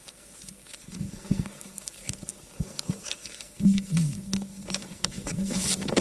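Soft knocks, clicks and rustles from a handheld microphone and paper being handled at a lectern, picked up through the hall's sound system, with a low hum that swells about four seconds in.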